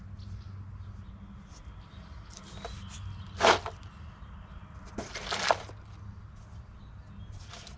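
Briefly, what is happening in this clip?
Clicks and knocks of small hardware and tools being handled on a workbench.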